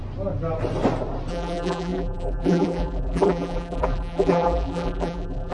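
Wet concrete being raked and spread by hand across a floor: several scraping, sloshing strokes over a steady low hum.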